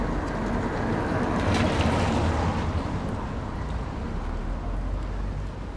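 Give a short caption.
A vehicle passing on a wet street.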